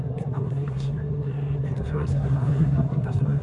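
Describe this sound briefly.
Steady low hum of a moving public transport vehicle heard from inside the passenger cabin, with indistinct voices murmuring over it.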